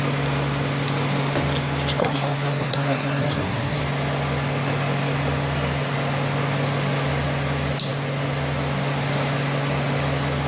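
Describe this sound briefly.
Steel gears and synchronizer parts of a T5 manual transmission clinking and clattering as they are handled on the mainshaft: a few light clicks early.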